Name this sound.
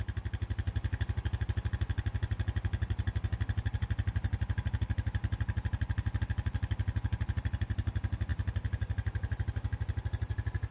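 ATV engine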